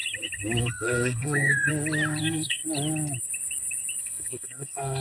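Small birds chirping repeatedly over a steady, high-pitched insect drone, with a man's voice in short phrases during the first three seconds and again near the end.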